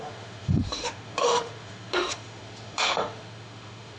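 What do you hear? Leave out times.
Kitchen knife cutting onion and red chilies on a cutting board.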